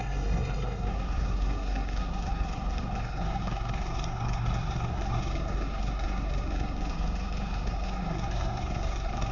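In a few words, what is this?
bus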